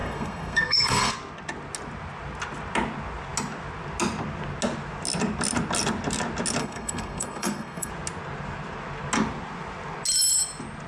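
Ratchet wrench clicking in uneven strokes as it backs a nut off one of the bolts on a John Deere TRS 24 snowblower's friction wheel, about one to two clicks a second. A louder knock comes about half a second in, and a short, louder rattle near the end.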